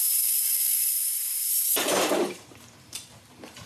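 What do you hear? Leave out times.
Portable band saw in a stand cutting steel.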